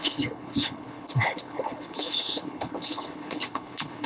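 Chopsticks clicking and tapping as they stir noodles in a paper cup noodle bowl: a scattered run of small sharp clicks, with a few short hissy sounds in between, the longest about two seconds in.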